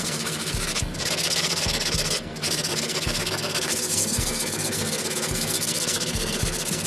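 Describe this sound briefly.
Hand-sanding a rusty steel sword blade: an abrasive rubbed back and forth along the metal by hand, a steady scratchy rubbing to strip the rust.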